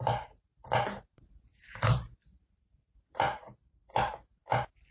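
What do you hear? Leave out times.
Kitchen knife chopping garlic on a wooden cutting board: about nine separate, unhurried chops, the blade knocking on the wood each time.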